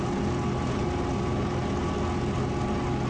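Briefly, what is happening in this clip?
Kubota M4-071D tractor's diesel engine running steadily at working speed while driving a Woods BW12 bat wing mower.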